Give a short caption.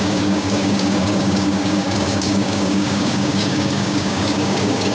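Naswar (snuff) grinding-and-mixing machine running steadily: a constant low hum with continuous rattling and clicking as the bowl turns under the metal pestle through the tobacco mix.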